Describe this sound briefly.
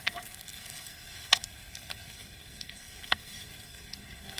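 A knife taps lightly on a wooden cutting board now and then.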